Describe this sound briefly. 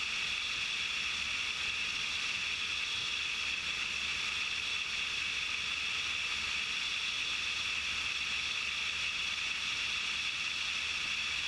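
Steady in-flight noise of a light aircraft, heard from a camera mounted on its wing: a constant rush of airflow past the camera over the aircraft's engine noise, unchanging throughout.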